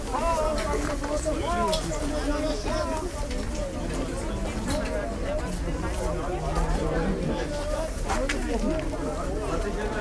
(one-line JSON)
{"title": "Maybachufer, weekly market - market walk", "date": "2012-03-02 17:10:00", "description": "walk through crowded market. pipe player the entrance. the hour before it closes, many people come here to get cheap fruits and vegetables.\n(tech: SD702 DPA4060 binaural)", "latitude": "52.49", "longitude": "13.42", "altitude": "38", "timezone": "Europe/Berlin"}